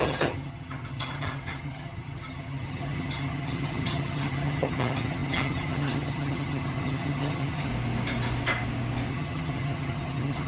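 Chef's knife knocking and scraping on a cutting board while slicing pork loin: two sharp knocks about half a second in, then lighter scattered taps every second or two. A steady low hum runs underneath.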